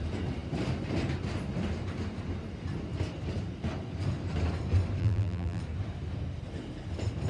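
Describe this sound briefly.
Container-laden freight wagons rolling past: a steady low rumble from the wheels on the rails, with irregular clicking and clattering as the wheels pass over rail joints.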